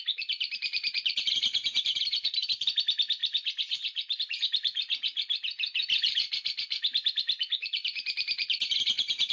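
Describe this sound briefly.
Lovebird giving a long, unbroken ngekek: a rapid, high-pitched chattering trill that runs on without a pause.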